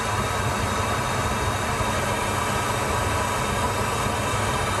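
Pink noise test signal played through a car's audio system and heard in the cabin: a steady, even hiss, heavier in the deep bass, where the cabin's pressure-chamber effect lifts the low end.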